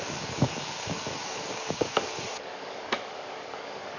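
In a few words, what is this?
woodworking handling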